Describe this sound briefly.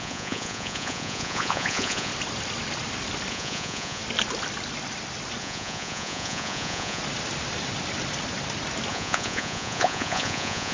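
Steady trickle of water pouring into a koi pond.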